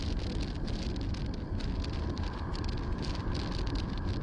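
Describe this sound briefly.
Steady wind rush and road noise on the action camera's microphone as a Piaggio MP3 350 scooter rides along, with rapid flickering buffeting in the hiss.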